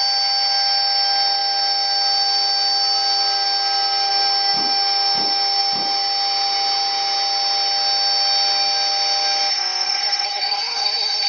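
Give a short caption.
An 800 W CNC router spindle running with a steady, many-toned high whine as the machine cuts into a clamped wooden board.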